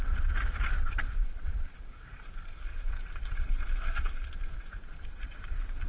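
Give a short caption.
Wind buffeting a helmet camera's microphone while a mountain bike rides fast down a rough dirt trail, a heavy rumble with rattle from the bike and ground, rising and easing as the speed changes.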